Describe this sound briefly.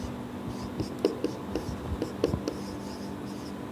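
Marker writing on a whiteboard: a string of short, quiet strokes and taps with pauses between them, over a faint steady room hum.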